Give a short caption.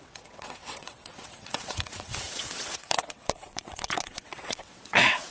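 Crackling and rustling of dry grass and brush, with handling noise as a handheld camera is swung around.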